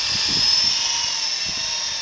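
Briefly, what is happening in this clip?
Flying Gadgets T43 coaxial-rotor RC helicopter in flight: a high whine from its electric motors with rotor buzz.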